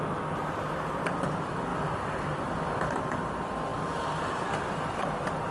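Steady wash of road traffic from a multi-lane city street, with a few sharp ticks scattered through: one about a second in, a quick cluster around three seconds, and another just past five seconds.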